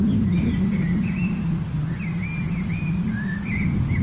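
Low, steady rumble of a distant Hunslet 0-4-0T narrow-gauge steam tank engine working towards the listener, with songbirds chirping and trilling over it.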